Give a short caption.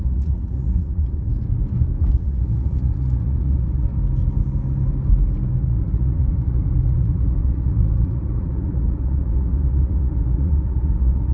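Car driving on a suburban road, heard from inside the cabin: a steady low rumble of engine and tyres.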